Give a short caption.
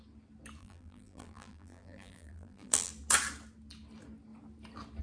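Close-miked chewing of pani puri.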